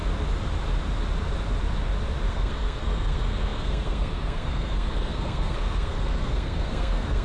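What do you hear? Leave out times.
Steady low rumble with a rushing hiss from a ferry under way at sea, even and unbroken throughout.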